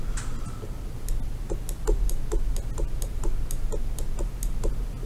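Stylus pen tip tapping and stroking on a tablet's glass screen while colouring in, a quick run of light ticks about four or five a second.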